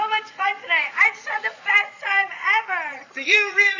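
A high-pitched voice speaking.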